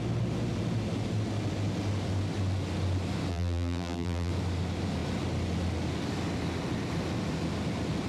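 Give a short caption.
Cockpit sound of a Beechcraft Baron's twin piston engines and propellers droning over airflow noise during the landing rollout.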